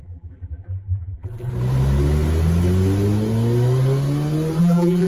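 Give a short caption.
A brief knock.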